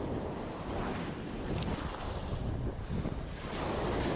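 Rough surf breaking and washing up the sand, with wind buffeting the microphone; the wash swells louder near the end.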